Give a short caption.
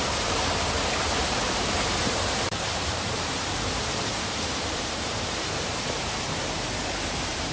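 Several thin streams of water falling from a planted rock wall into a pool: a steady, even rush of splashing water.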